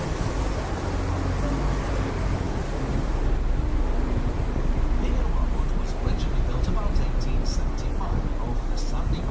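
Open-top tour bus driving slowly, heard from its open upper deck: a steady low rumble of engine and road noise, growing a little louder about halfway through.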